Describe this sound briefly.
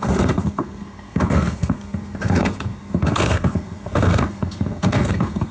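Manual can opener being cranked around the lid of a metal can, cutting it open: a run of uneven clicking, grinding strokes as the key is turned.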